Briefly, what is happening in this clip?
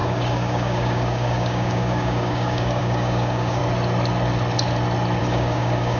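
Aquarium filter running: a steady trickle of moving water over a low, even hum.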